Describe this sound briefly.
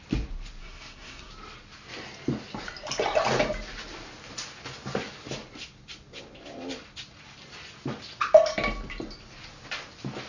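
Paintbrush working watercolour over dry paper and dipping into water and paint pots: scattered soft brushing strokes, dabs and light taps, with a few louder wet swishes.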